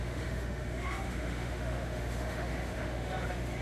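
A steady low mechanical hum, with the faint chatter of people around.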